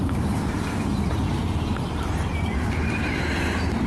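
Wild boar grunting low while rooting and foraging in the forest litter, with a few faint clicks of twigs underfoot.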